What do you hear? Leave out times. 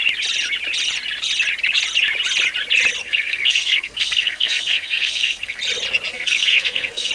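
Budgerigars chattering: a dense, continuous stream of quick, high chirps that runs without a break.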